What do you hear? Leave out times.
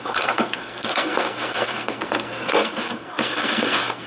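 A taped cardboard shipping box being opened by hand: packing tape slit with a screwdriver and torn, and the flaps pulled open, in a string of irregular scrapes, rips and cardboard rustles.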